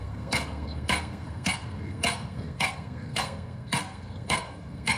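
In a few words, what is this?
hammer on copper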